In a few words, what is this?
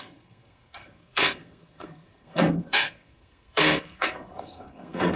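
sliding board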